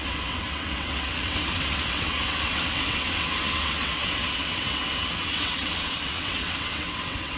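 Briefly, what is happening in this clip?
Steady noise of woodworking machinery running, changing abruptly in character a few times.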